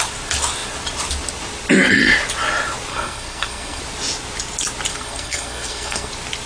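Snack eating: chewing and crunching of a thin crisp cookie, heard as scattered small clicks. About one and a half seconds in comes one short throaty sound from a person's throat.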